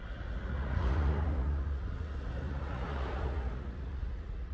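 Wind buffeting the microphone outdoors: a heavy rumble, with gusts of rushing noise that swell about a second in and again near the middle.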